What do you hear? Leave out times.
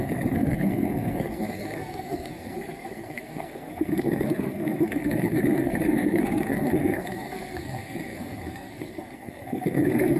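Scuba diver's breathing heard underwater through a camera housing.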